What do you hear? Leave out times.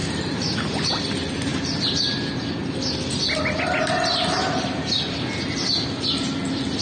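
Birds chirping.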